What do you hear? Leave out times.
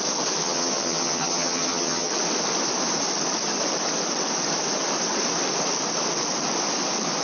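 Steady rush of fast river current around a drift boat's hull, an even hiss with no breaks.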